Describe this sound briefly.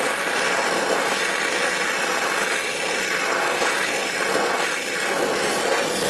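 Oxyacetylene torch flame burning steadily against a knife blade, heating it for silver soldering to about 1,100 degrees, just short of red heat.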